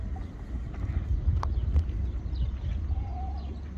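Wind buffeting the microphone: a rough, uneven low rumble. A sharp click comes about one and a half seconds in, and there are a few faint short chirps.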